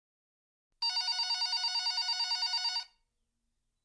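Telephone bell ringing: one ring of about two seconds with a fast, trilling pulse, starting about a second in.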